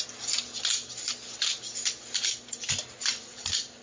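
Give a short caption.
Cold Steel FGX balisong, an all-plastic Griv-Ex butterfly knife, being flipped: a quick, irregular run of sharp clicks and clacks as the handles swing and knock together.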